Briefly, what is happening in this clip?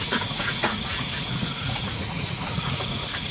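Crickets chirping steadily in repeating pulses, with scattered sharp clicks and knocks over them.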